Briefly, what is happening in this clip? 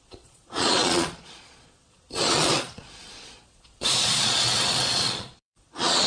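Hard breaths blown by mouth into latex balloons to inflate them, four puffs in all. The first two are short.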